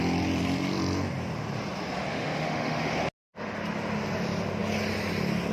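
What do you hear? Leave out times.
Road traffic.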